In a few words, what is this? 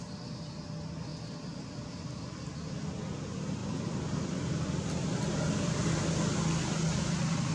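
vehicle engine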